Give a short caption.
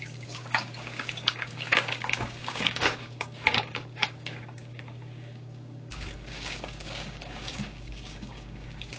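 Konjac noodles and their water tipped from a bag into a stainless steel sieve over a steel bowl, with splashing water and many sharp clicks.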